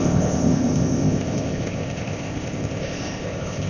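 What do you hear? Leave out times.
A large tractor's diesel engine working under load as it hauls a loaded silage trailer past close by, with the heavy rumble and rattle of the trailer on its tandem axles.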